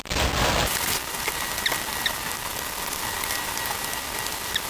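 A person chewing a burger: a few faint, sharp mouth clicks over a steady background hiss.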